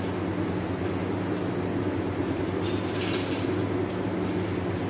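Steady mechanical hum of machinery running in a butchery cutting room, an even low drone with a hiss over it.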